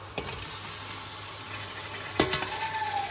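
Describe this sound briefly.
Tomato wedges and fried onions sizzling in a metal cooking pot as they are stirred with a wooden spoon, the first stage of a chicken biryani.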